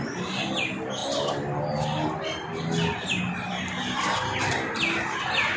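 Rose-ringed (Indian ringneck) parakeet calling in short chirps, each falling in pitch, repeated about every half second.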